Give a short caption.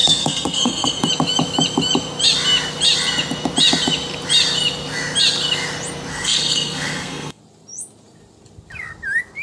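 Bird calls in two stretches that start and stop abruptly.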